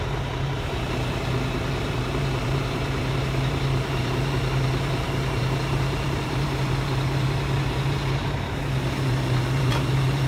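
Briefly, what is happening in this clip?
Scania G480 truck's diesel engine running steadily at idle while its truck-mounted timber crane is worked.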